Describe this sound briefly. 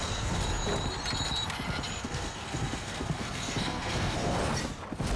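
Armoured warhorses galloping, a dense run of hoofbeats.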